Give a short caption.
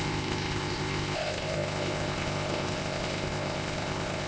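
Barreto walk-behind trencher running steadily under load as its digging chain cuts a trench through clay soil.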